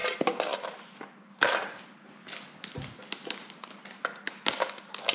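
Mini-tin packaging with a cardboard back being pried and torn open by hand: an irregular run of clicks, taps and short crinkles.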